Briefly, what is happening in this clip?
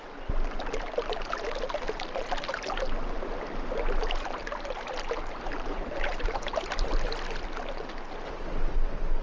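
Shallow river water rushing and gurgling over rocks, picked up close by a hypercardioid shotgun microphone.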